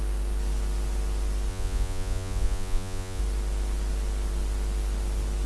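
Steady low hum and hiss of background noise with no other sound, unchanging throughout.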